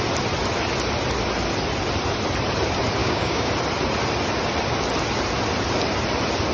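Heavy rain falling steadily onto wet pavement and puddles, an even, unbroken hiss.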